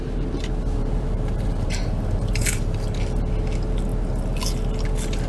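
Someone eating french fries close to the microphone: scattered bites and crunchy chewing, over a steady low rumble with a faint steady hum.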